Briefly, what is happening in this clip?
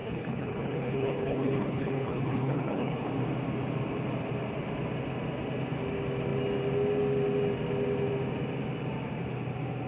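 Tractor engine running as it drives a front-mounted snow plough through snow, with a steady rushing noise underneath. The engine note shifts up and down several times as the tractor slows and picks up again.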